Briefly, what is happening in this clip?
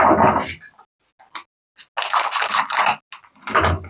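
Crinkling and rustling from handling trading cards and their packaging, in irregular bursts with short gaps between them.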